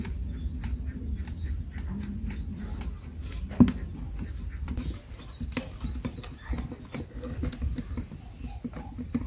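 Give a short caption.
Light metallic clicks and scrapes as a rusty miniature metal bicycle is handled and a screwdriver turns the screws of its seat.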